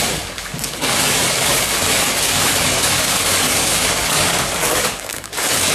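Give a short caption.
Uneven rustling and handling noise, with a few sharper crackles, as things are rummaged through and picked up by hand.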